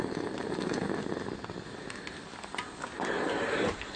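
Sunbeam steam iron gliding over cotton patchwork squares on an ironing mat: a faint rubbing swish, with a few light clicks. The swish is louder in the first second or so and again near the end.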